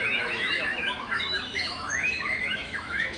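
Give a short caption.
Young white-rumped shamas singing, several caged birds at once: a dense run of rapid, varied whistles, trills and harsh chattering notes overlapping without a break.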